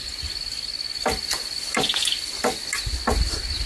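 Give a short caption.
Steady high-pitched insect chirring, like a cricket.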